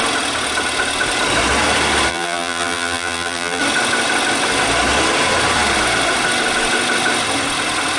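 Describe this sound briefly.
Nissan Armada's 5.6-litre gasoline V8 idling with a heavy, regular engine knock that sounds like a diesel. The knock is the one Nissan's service bulletin ties to a scuffed cylinder wall, which needed a replacement short block.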